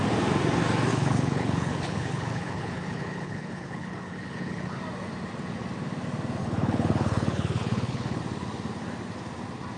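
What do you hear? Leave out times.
A motor vehicle's engine running.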